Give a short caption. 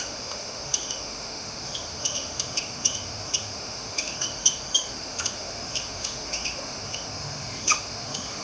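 Dry-erase marker squeaking on a whiteboard during writing: many short, high squeaks in quick, irregular succession, one for each pen stroke.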